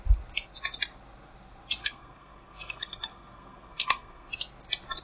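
Computer keyboard being typed on: about a dozen faint key clicks, irregular and in small clusters.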